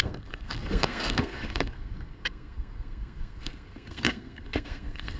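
Wind rumbling on an action camera's microphone, with a scatter of sharp clicks and knocks as the camera is handled and turned.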